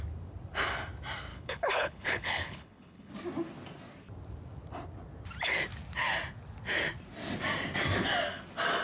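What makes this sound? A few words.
gasping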